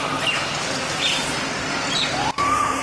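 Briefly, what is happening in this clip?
A flock of starlings chattering at their evening roost: a dense, continuous mix of overlapping chirps, squawks and short rising whistles.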